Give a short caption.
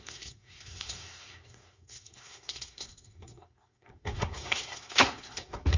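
Keys jangling and clinking in a series of sharp clicks and knocks.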